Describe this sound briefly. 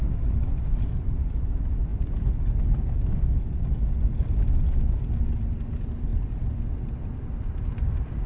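City street traffic.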